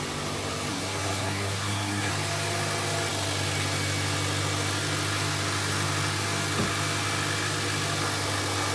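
Car engine idling steadily after a jump start from a second battery on jumper cables; its own battery is dead, and the owner suspects it is worn out. A single short click about six and a half seconds in.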